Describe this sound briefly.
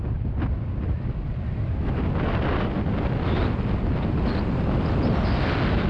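Wind buffeting a helmet-mounted camera's microphone on a fast mountain-bike descent, over a steady rumble of tyres on a dry dirt trail, with a few short knocks from the bike.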